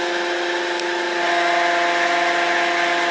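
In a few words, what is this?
hydraulic pump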